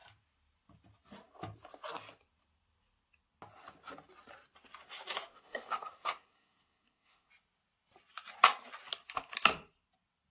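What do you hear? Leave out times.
Product packaging being handled and opened by hand: irregular bursts of rustling and scraping with sharp clicks and knocks, broken by short pauses.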